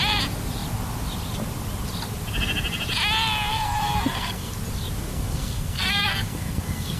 Burland Croft Trail, Trondra, Shetland Islands, UK - Lamb and sheep calling to each other, with chickens clucking
This is a recording featuring lambs, a sheep and some chickens that live on the Burland Croft Trail; an amazing place run by Tommy and Mary Isbister. Tommy and Mary have been in Trondra since 1976, working and developing their crofts in a traditional way. Their main aim is to maintain native Shetland breeds of animals, poultry and crops, and to work with these animals and the environment in the tried-and-tested ways that sustained countless generations of Shetlanders in the past. The Burland Croft Trail is open all summer, and Mary and Tommy were incredibly helpful when I visited them, showing me around and introducing me to all their animals and also showing me some of the amazing knitwear produced by both Mary, Tommy and Mary's mothers, and their daughter, showing three generations of knitting and textile skill within one family.